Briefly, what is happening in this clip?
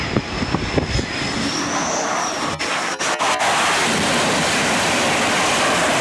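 Aircraft noise.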